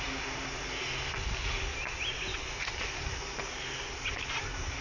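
Footsteps climbing concrete steps, a short scuff about every three-quarters of a second, over a steady high buzzing of insects.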